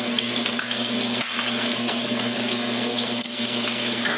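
Bacon sizzling as it fries in its own fat in a pan, a steady crackling hiss over a low steady hum, with a couple of light clicks.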